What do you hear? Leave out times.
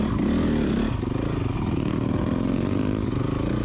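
Dirt bike engines running hard, their pitch rising and falling again and again as they rev up and drop back.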